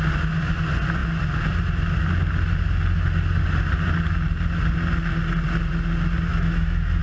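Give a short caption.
Piper Super Cub's piston engine and propeller droning steadily, heard from the tail with air rushing past.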